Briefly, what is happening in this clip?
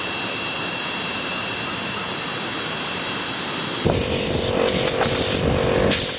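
Tools working wood.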